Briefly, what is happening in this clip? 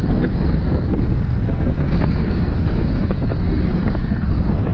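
Wind buffeting the microphone of a downhill-moving action camera, steady and loud, mixed with the scraping of a snowboard sliding over the snow.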